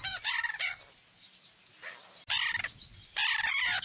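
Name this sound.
parrot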